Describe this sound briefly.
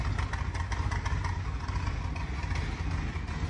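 A 1960s Corvette Sting Ray's 540 cubic inch big-block V8 idling steadily with a deep rumble.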